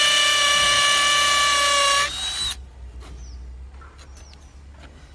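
Dong Cheng hammer drill running at full speed with a steady high whine, its bit boring into brick, then winding down and stopping about two and a half seconds in.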